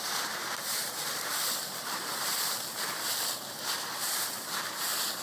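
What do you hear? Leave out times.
Footsteps crunching on dry ground at a steady walking pace.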